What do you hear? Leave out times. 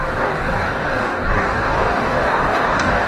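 Lorry's diesel engine running, heard from inside the cab, as the truck creeps forward at low speed on packed snow.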